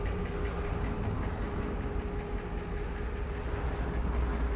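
Diesel locomotive running as it rolls slowly along the track: a steady low engine drone with a constant whine above it.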